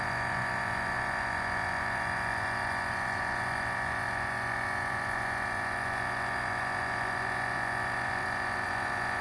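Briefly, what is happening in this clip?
Portable rechargeable tire inflator's small electric compressor running steadily at an even pitch as it pumps air into a car tire.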